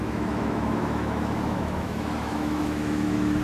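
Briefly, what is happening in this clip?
1988 Honda CBR250R Hurricane's 250 cc gear-driven-cam inline-four idling steadily through a Daishin Racing aftermarket exhaust.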